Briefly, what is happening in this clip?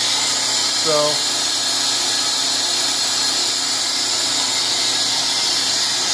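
Steady high-pitched hiss of running machinery, with no change in level or pitch.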